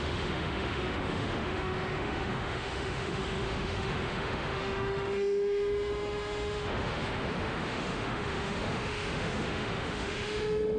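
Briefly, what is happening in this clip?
Sport motorcycle at road speed, heard on board: heavy wind rush over the microphone.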